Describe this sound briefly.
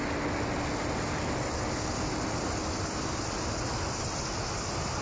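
Loud wind rush and road roar on a camera mounted outside a car at highway speed under hard acceleration.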